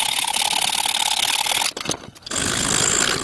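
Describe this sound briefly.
Metal conduit tube clamped in a bench vice being worked with a hand tool: two spells of steady scraping.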